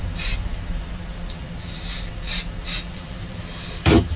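Aerosol can of repositionable adhesive spray giving several short hissing bursts in the first three seconds, followed by a single sharp thump about four seconds in.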